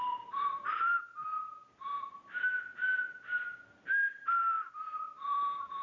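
A simple tune played note by note on a set of small tuned whistles, each person blowing their own single pitch in turn: about a dozen short, breathy whistle notes stepping up and down.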